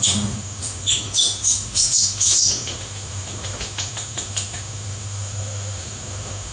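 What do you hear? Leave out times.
A young monkey squeaking.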